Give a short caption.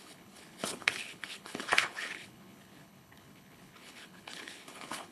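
The pages of a CD's paper booklet rustle as it is picked up, opened and leafed through, with a few sharp taps of handling.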